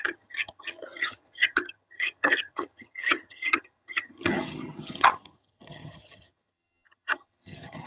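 Metal hand tool worked on a truck battery terminal: a quick, uneven run of clicking, scraping strokes, then a few louder scuffs and handling knocks.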